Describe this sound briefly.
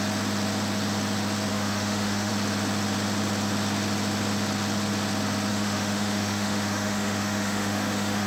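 Massey Ferguson 399 tractor's six-cylinder diesel engine running steadily at a constant speed as the tractor drives along, heard close up from the driver's seat.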